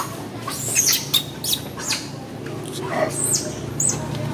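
A scatter of short, high chirping calls, about a dozen in a few seconds, each sweeping quickly down in pitch, over a faint steady low hum.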